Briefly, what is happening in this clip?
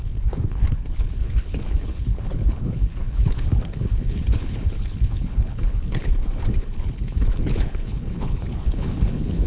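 Wind buffeting the microphone of a camera on a mountain bike riding down a dirt forest singletrack.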